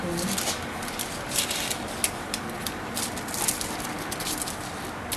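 Scissors cutting into a paper dress pattern: an irregular run of short, crisp snips and paper crackles.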